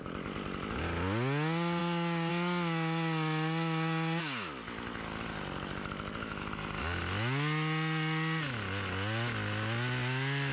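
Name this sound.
chainsaw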